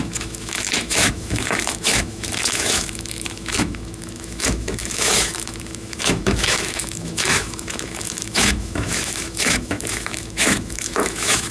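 Thick glossy slime being squeezed, folded and stretched by hand: sticky squelches broken by irregular sharp pops and crackles as trapped air bursts, a loud one about every second.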